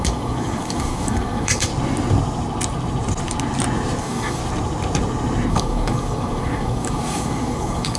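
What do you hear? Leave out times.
Small plastic toy building bricks clicking and snapping together as they are assembled by hand, heard as sharp scattered clicks.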